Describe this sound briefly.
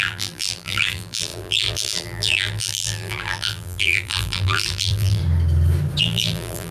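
A flock of budgerigars chirping and chattering, with many short, sharp high chirps and clicks.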